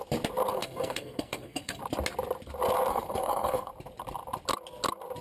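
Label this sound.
paintball marker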